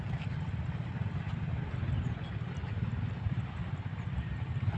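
Stihl MS 381 two-stroke chainsaw idling with a steady low rumble.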